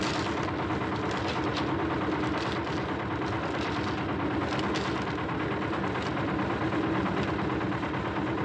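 Mechanically fed cement mixer running steadily on its engine, with a fast, even low pulsing. Short metallic clatters break through a few times.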